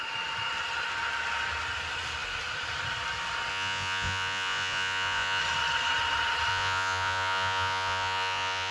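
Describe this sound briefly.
Märklin V160 H0 model diesel locomotive running past with its sound decoder playing a diesel engine sound through its small speaker, over a steady high whine.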